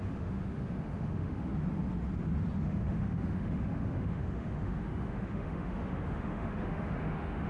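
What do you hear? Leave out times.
Airbus A320 jet engines heard from a distance as the airliner rolls out along the runway after touchdown.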